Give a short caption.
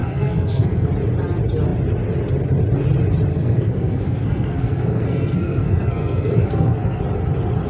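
Electric commuter train heard from inside the car as it slows into a station: a steady low rumble with a faint whine that slowly falls in pitch as the train slows.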